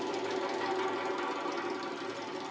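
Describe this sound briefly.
Darbuka (goblet drum) played solo in a fast, dense roll, the strokes running together over a steady ring.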